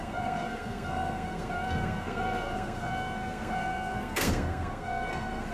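Ohmi Railway 800 series electric train standing at a station, giving off a steady hum with two held tones. A single sharp clunk comes about four seconds in.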